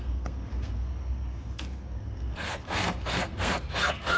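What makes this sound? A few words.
ratchet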